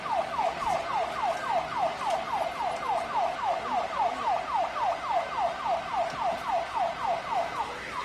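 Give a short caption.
Ambulance siren in yelp mode.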